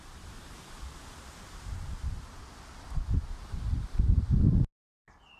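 Wind buffeting a clip-on microphone with rustling leaves, the low rumbling gusts growing stronger in the second half. The sound cuts off suddenly near the end, then faint bird chirps come in over quieter background.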